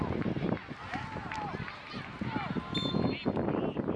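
Many voices shouting and calling over one another from players and spectators at an outdoor youth football match.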